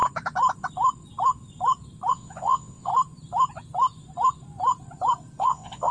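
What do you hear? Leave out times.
White-breasted waterhen calling.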